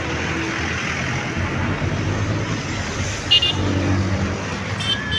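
Road traffic passing, with a short, high vehicle horn toot about three and a half seconds in and another near the end.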